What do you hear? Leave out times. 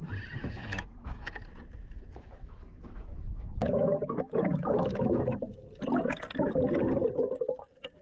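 Water sloshing and gurgling, heard through a camera dipped just under and at the water's surface.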